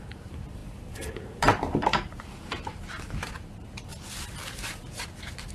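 Trading cards being handled and slid over a playmat: a quick cluster of rustles and scrapes about one and a half seconds in, then a few fainter rustles.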